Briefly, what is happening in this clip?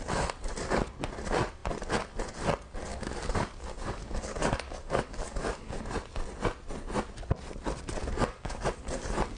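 Fluffy freezer frost crunching as it is bitten and chewed and handled in gloved hands, a dense run of crisp crackles.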